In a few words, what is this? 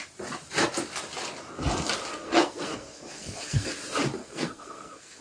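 handling noise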